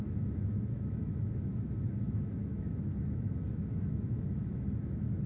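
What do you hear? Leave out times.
Steady cabin noise inside a Boeing 787-9 airliner in descent: an even low rumble of the engines and the air rushing past the fuselage, with a faint steady whine above it.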